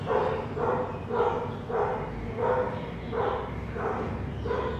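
A dog barking repeatedly at an even pace, about eight short barks a little under two a second.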